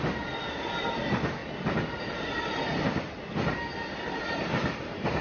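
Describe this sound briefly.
Amtrak Auto Train autorack cars rolling past at speed, their wheels clicking in regular pairs over rail joints and switches, with a high steady wheel squeal.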